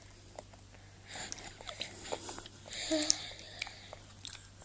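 Baby's quiet mouth sounds while eating yogurt off a spoon: faint smacking and small clicks, with a brief soft voiced sound about three seconds in.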